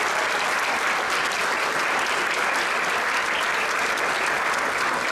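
Audience applauding steadily: a dense patter of many hands clapping, answering a call to applaud the parents.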